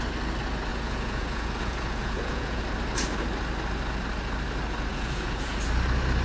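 Isuzu Erga Mio city bus's four-cylinder diesel engine idling at the stop, with several short sharp hisses of compressed air. The engine grows louder near the end.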